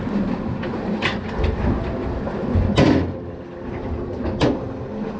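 A few knocks and thumps on a fishing boat while a hooked fish is fought and brought aboard, over a low steady rumble; the loudest thump comes about two and a half seconds in.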